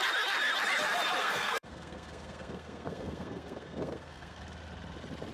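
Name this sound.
motorboat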